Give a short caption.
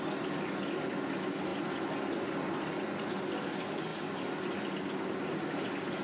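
Wok frying over a high-flame gas burner: a steady roar with oil sizzling.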